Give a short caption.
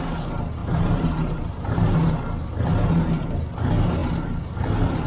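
Ford 600 tractor's four-cylinder gasoline engine idling on a newly fitted aftermarket carburetor, with an even rhythmic pulse in its running.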